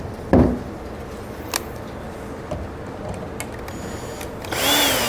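A sharp knock about half a second in, then near the end a power drill starts and runs with a whine that drops in pitch and then holds steady, loosening the screw that holds the table brace to the chair arm.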